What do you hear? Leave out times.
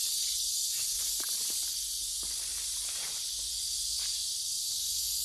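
A dense, steady, high-pitched chorus of cicadas buzzing without a break.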